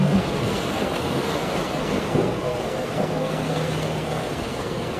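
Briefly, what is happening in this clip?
Rushing surf and spray with wind on the microphone, over the steady drone of boat engines.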